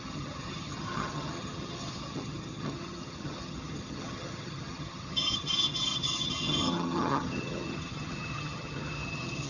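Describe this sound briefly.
Many motorcycle engines idling together in a dense pack, a steady rumble with scattered voices.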